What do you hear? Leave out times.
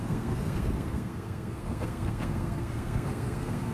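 Yamaha R6 motorcycle riding at road speed: heavy wind rushing over the camera microphone over the steady low drone of the engine.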